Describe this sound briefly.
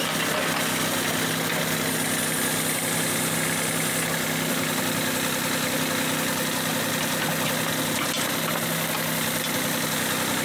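Yuchai YC15-7 mini excavator's diesel engine running steadily while it digs, with short bursts of clattering and knocking as the bucket works into the soil pile.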